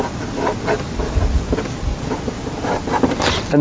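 Non-permanent felt-tip marker writing on paper: a run of short, faint scratching strokes as a line of handwriting is put down.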